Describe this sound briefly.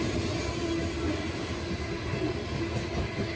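Loaded CSX coal hopper cars rolling past: a steady rumble of steel wheels on the rails.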